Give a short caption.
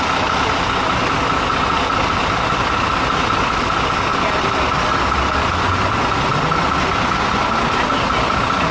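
A truck engine running steadily.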